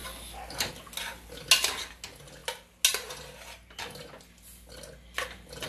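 Metal spoon knocking and scraping against the inside of an aluminium pressure cooker as chunks of beef are stirred: a dozen or so irregular clanks, the loudest about one and a half seconds in and just before the end.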